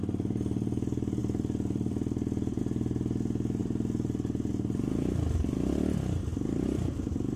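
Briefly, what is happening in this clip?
Xmoto 250 pit bike's four-stroke single-cylinder engine running, the throttle blipped again and again so the revs rise and fall.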